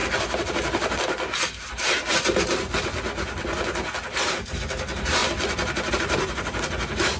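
Shaving brush swirling and scrubbing soap lather over a stubbled face, a faint continuous bristly rubbing with a few louder swishes.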